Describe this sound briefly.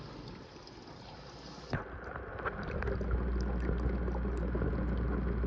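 Water bubbling and trickling in a planted fish tank, with a steady low hum and stretches of low rumble. Several sharp clicks fall where the recording jumps from one clip to the next.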